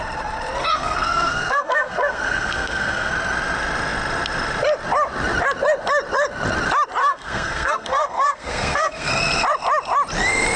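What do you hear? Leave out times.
Brushless electric RC car's motor whining up and down with the throttle, heard from on board.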